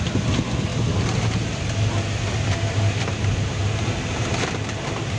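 Truck's diesel engine running with road noise, heard from inside the cab while driving: a steady low drone with a few short rattles.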